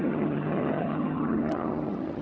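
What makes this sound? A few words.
jet aircraft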